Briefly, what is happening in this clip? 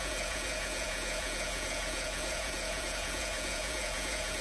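Belt grinder running steadily with a 120-grit belt, a constant motor and belt hum and hiss.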